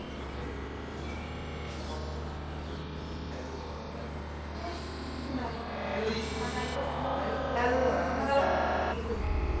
Via O. Caosi, Serra De Conti AN, Italia - Young couple quarreling masked for their privacy
Sony Dr 100. Sorry for editing with a Time Stretch Random plugin (Intelligent Device's Slip & Slide in dual mono mode w/differerent settings) to keep the listeners for understanding their dialogue, for privacy. Place with many swallows flying around.